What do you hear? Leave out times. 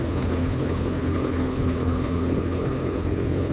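Go-kart engine revving up and down as the kart drives the corners of a race.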